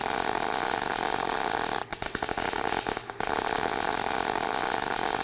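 A power tool running loudly and steadily, with short breaks about two and three seconds in.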